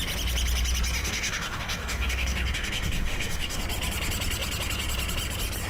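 The plastic nozzle of a squeeze bottle rubbing and scraping across a silk screen's mesh as thick paste is spread with the side of the nozzle: a faint, continuous scratchy rub.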